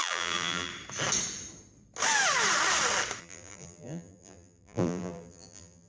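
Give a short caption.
Hand-held corded electric drill boring out an oil gallery plug in an air-cooled VW engine case.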